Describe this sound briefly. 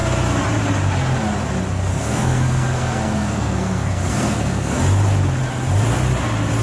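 Engine of a large 22,500 lb Yale riggers forklift running loud and low, revving up and down repeatedly.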